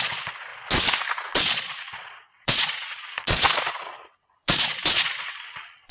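A volley of rifle shots from several hunters firing at hogs at once: about nine sharp cracks at uneven spacing, some in quick pairs, each trailing off over about half a second.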